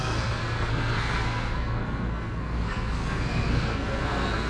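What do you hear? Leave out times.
Electric RC car, battery-powered, running laps around an indoor go-kart track: a steady drone of motor and tyre noise over a constant low hum in the hall.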